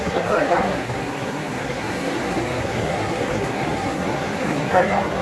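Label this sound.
background noise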